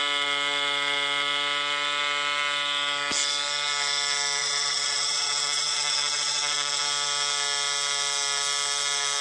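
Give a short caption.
MPCNC needle cutter running while cutting foam board: a steady, loud buzz from the needle reciprocating in its copper welding-tip guide and the machine's stepper motors.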